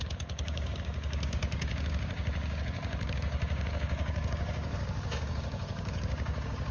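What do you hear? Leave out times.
Kubota RT140 walking tractor's single-cylinder diesel engine running steadily under load as it pulls a plow through the soil, with a fast, even beat.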